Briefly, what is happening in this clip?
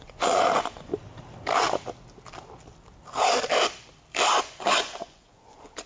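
Duct tape being pulled off the roll and wrapped around a stick: a couple dozen short ripping rasps at an uneven pace, with brief pauses between pulls.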